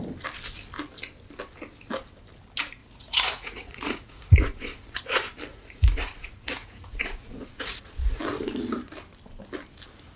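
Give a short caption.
Close-up chewing and biting of a crispy chicken burger topped with Doritos tortilla chips, with many irregular sharp crunches.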